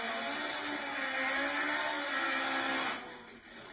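Muffled, distant running of a nitro-burning Top Fuel drag motorcycle engine on old videotape audio, fairly steady with a slight waver in pitch, dropping away about three seconds in.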